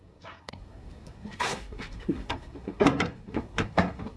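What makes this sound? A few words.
car door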